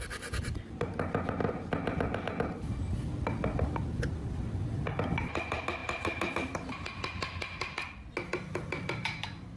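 A thin hand carving tool scoring grooves into Fokienia wood, in several quick runs of sharp scratching strokes, about seven a second, with short pauses between runs.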